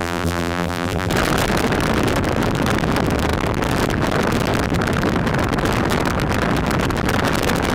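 Steady, loud wind rush on the microphone of a camera mounted on a moving motorcycle, mixed with the bike's running noise on a wet road.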